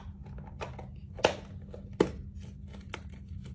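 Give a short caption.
Foil and plastic packaging of a blind-box toy being handled and worked open: scattered light crinkles and clicks.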